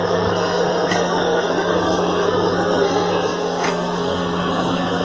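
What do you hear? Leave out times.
Steady background hiss with a low, even hum.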